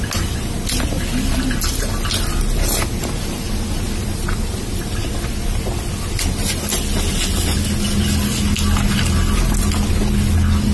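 Close-up eating sounds of dal and rice eaten by hand: wet chewing and lip smacks, with a few sharp clicks scattered through. Early on, fingers gather the last rice from a steel plate.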